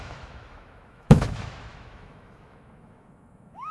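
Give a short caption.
Two Klasek Scream UFO 45 fireworks.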